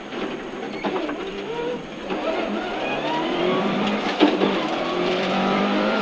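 Subaru rally car's engine heard from inside the cabin, accelerating with its pitch rising. There is a brief break at a gear change about four and a half seconds in, then it climbs again.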